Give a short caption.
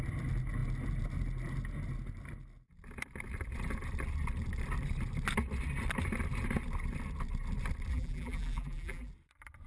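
Action camera's own microphone on the move.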